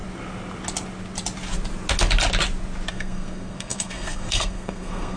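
Computer keyboard keystrokes, scattered and irregular, with a quick cluster about one and a half seconds in and a sharper single click about four seconds in. A faint steady low hum sits under them.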